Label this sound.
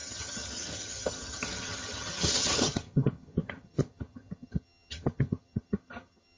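knocking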